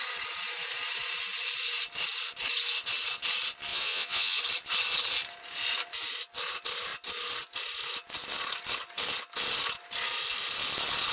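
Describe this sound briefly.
A bowl gouge cutting a wet green cherry bowl blank spinning on a wood lathe.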